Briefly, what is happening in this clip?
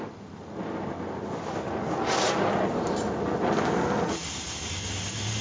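Gas torch flame hissing steadily as it heats a steel bar clamped in a vise.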